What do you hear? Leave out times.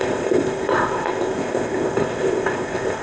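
A slotted spatula knocking and scraping against a nonstick frying pan while turning pancakes: scattered clicks and taps.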